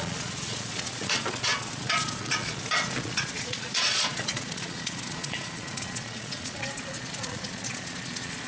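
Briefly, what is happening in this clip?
Hot oil sizzling in a large iron wok.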